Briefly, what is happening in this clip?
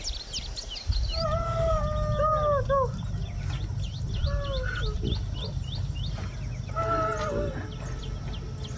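Small birds chirping in quick, high-pitched runs.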